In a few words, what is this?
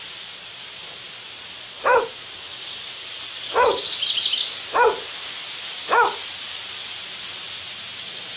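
dog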